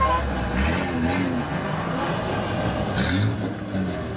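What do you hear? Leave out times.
Straight-piped exhausts of lowered old Japanese cars revving as they drive past one after another. The engine pitch rises and falls several times.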